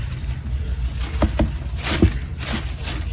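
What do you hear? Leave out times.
Baby Brazilian short-tailed opossums scurrying through loose wood-shaving bedding: a few scattered light rustles.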